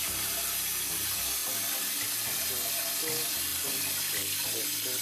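Kitchen tap running steadily into a metal pot of rice in a stainless-steel sink while the rice is rinsed by hand.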